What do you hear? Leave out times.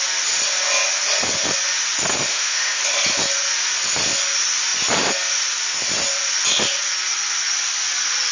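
Electric angle grinder with a sanding disc polishing a steel tube.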